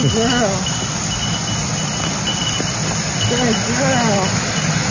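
Insects chirping steadily in a high, broken trill, over the rustle of footsteps through tall weeds. Two short, faint voice-like sounds come near the start and again about four seconds in.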